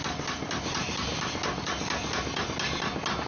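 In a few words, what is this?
power hammer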